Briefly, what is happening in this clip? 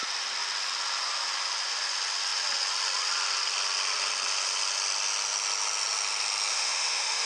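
John Deere 4430 farm tractor's turbocharged six-cylinder diesel pulling a weight-transfer sled under full load, its pitch slowly dropping as the sled's weight bears down.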